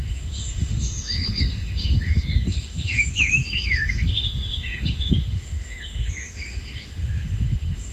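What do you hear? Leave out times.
Songbirds singing in a continuous run of short chirping, warbling phrases.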